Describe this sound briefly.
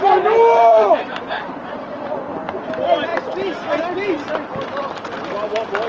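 Baseball players and spectators shouting and calling out on an open field. A quieter stretch of distant murmur comes first.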